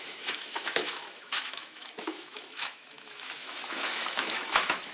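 Paper crinkling and rustling in irregular bursts, with scattered sharp clicks and scuffs, as bodies move over loose magazine and newspaper pages spread on a hard floor. It grows busier and louder about four seconds in.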